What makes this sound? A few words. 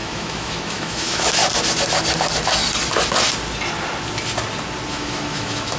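crayon on paper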